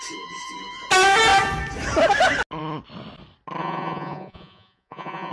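A sudden, very loud cry with a bending pitch about a second in, lasting about a second and a half. Then a Chihuahua growls in three rough bursts.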